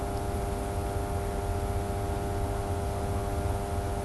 V Drago, Ribniška ulica, Maribor, Slovenia - corners for one minute
one minute for this corner: V Drago and Ribniška ulica, transformer
24 August 2012, 20:41